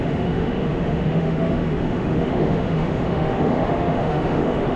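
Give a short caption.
Running noise inside a JR Central 373 series electric train's motor car, KuMoHa 373-1, under way between stations: a steady rumble of wheels on rail with a thin high tone held above it.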